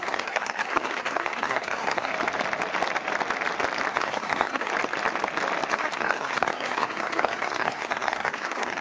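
Stadium cricket crowd applauding steadily: dense, sustained clapping marking a batsman's century.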